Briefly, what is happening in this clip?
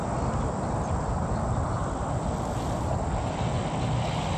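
Steady outdoor background noise: a low hum under an even hiss.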